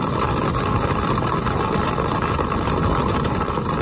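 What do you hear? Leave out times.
Shopping cart and manual wheelchair wheels rolling over parking-lot asphalt.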